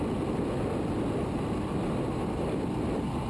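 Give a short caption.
A low steady hum.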